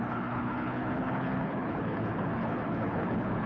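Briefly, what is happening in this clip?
Yamaha R15's 150cc single-cylinder engine pulling hard under full throttle while overtaking a truck.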